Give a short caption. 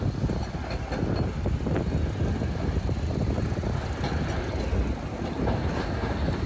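City street traffic at a tram crossing: the fluctuating noise of cars, motor scooters and trams passing.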